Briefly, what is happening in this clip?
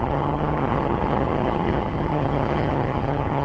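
Inside the cabin of a 2008 Ford Crown Victoria Police Interceptor driving on a wet road: steady tyre hiss and road noise over the 4.6-litre V8's drone.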